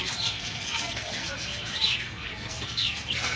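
A flock of budgerigars chattering, with many short chirps rising and falling in pitch overlapping one another.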